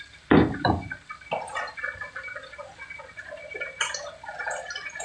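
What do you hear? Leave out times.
Red chili spice paste thinned with water simmering in a metal wok, faintly bubbling and popping, with occasional sharp clicks and a few louder knocks.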